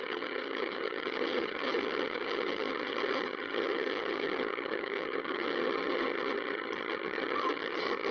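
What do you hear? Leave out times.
Vido retro portable radio tuned between stations, its speaker giving out a steady hiss of static.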